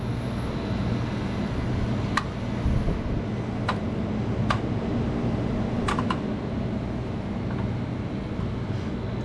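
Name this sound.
air conditioner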